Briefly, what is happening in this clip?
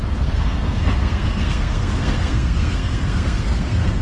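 Long Norfolk Southern manifest freight train rolling past: a loud, steady, unbroken rumble of the freight cars on the rails.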